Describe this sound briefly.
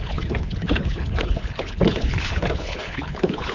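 Small waves slapping and splashing irregularly against a plastic kayak's hull as it moves across choppy water, over a steady low rumble of wind on the microphone.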